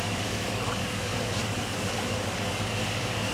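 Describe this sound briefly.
Towboat's twin outboard engines running steadily at low speed, a constant low drone, while pulling a disabled boat tied alongside.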